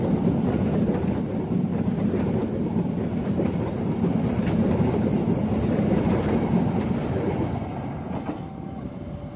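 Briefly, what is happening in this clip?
Passenger train approaching and passing.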